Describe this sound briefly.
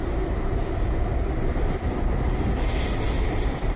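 MTR M-Train electric multiple unit under way: a steady low rumble of steel wheels on rail.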